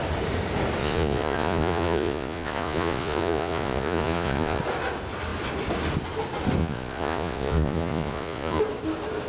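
Covered hopper cars of a Union Pacific freight train rolling past close by: a steady rumble of steel wheels on rail, with clacks and sharp knocks from the wheels, most of them in the second half.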